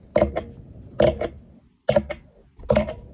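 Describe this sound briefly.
Irregular light clicks and taps of hands handling a crocheted flower on a wire stem while wrapping yarn around it, close to the microphone. The taps come singly or in short clusters.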